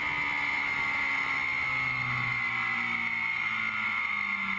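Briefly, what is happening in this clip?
Kawasaki Z750's inline-four engine at track speed, heard close up from the bike's crash bung with heavy wind noise.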